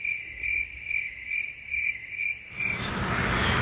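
A row of short, high, evenly spaced chirps, about two a second and seven in all, like a cricket chirping. Shortly before three seconds in they stop and a rising rush of outdoor wind noise takes over.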